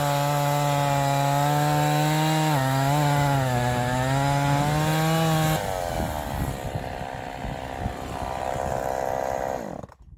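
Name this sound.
chainsaw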